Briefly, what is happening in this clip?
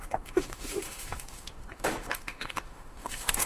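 Close-miked eating sounds: a metal spoon scraping marrow out of split roasted beef bones, with chewing of the marrow, heard as irregular short clicks and scrapes.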